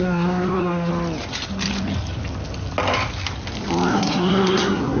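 Cats giving low, drawn-out yowls while crowding a bowl of raw fish: one long call at the start, a short one about two seconds in, and another from about four seconds in. Between them come scattered clicks and wet chewing of the fish.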